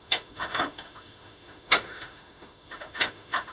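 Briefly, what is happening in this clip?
Irregular small metallic clicks and ticks of a lock pick and tension tool working the pins inside a brass pin-tumbler door lock cylinder.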